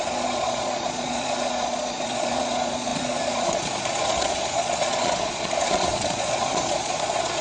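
Electric hand mixer running steadily at its lowest speed, its beaters blending whipped cream and mascarpone frosting. Near the end there is a single click, and then the motor sound dies away.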